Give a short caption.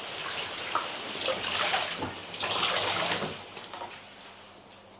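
Water sloshing and splashing in a bathtub as curtains soaked in cleaning solution are stirred and lifted out of the water.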